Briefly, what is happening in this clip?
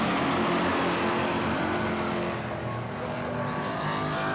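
A pack of stock car engines racing past at speed, many engines running together.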